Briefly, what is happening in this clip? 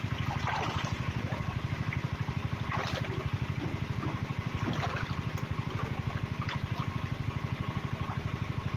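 A small engine running steadily with a rapid, even beat, with a few short splashes and sloshes of hands groping in shallow muddy water.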